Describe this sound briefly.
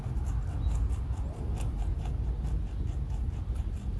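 A lop-eared rabbit chewing fresh leafy green stalks, crisp crunching clicks coming in quick runs, with a low steady rumble underneath.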